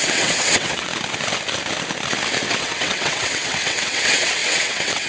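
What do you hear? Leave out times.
Shotgun Fireworks 'Sassy Cat' firework fountain spraying sparks with a continuous hiss and crackle.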